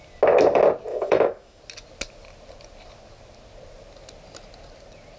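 Hand tools and a motorcycle fork leg being handled: a short loud clatter of knocks and rattles in the first second and a half, then a couple of light clicks.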